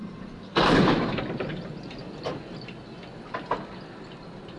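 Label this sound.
bang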